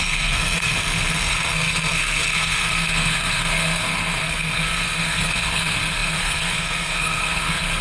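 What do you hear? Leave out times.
Motorcycle engine running steadily on the move, with wind and road noise over the microphone.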